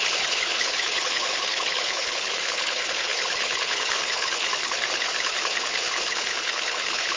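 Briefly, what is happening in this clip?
Toyota 2NZ-FE 1.3-litre four-cylinder petrol engine idling warm, with a fast, even ticking from the top of the engine, which a Toyota mechanic judged normal.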